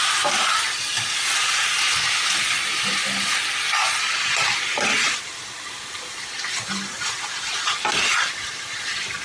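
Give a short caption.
Minced meat sizzling in an oiled frying pan as it is stirred and broken up, with a few sharp scrapes and knocks of the utensil against the pan.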